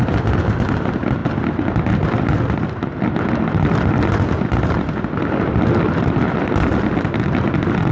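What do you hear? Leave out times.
Aerial fireworks shells bursting in quick succession: a dense, unbroken run of booms and crackling.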